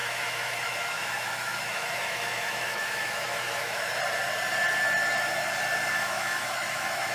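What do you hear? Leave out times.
Handheld electric hot-air blower running steadily, a constant fan rush with a faint high whine. It is being passed over freshly poured epoxy resin to pop surface bubbles.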